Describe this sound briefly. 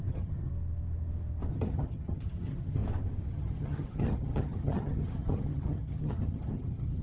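Kishu Railway diesel railcar heard from inside the cab.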